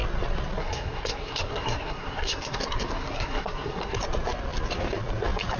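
Close-up eating sounds: chewing a steamed stuffed bun and biting fresh red chilies, heard as many short, sharp wet mouth clicks and crunches over a steady low rumble.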